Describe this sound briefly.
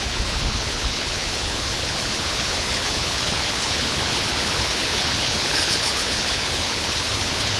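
Steady hiss of outdoor background noise.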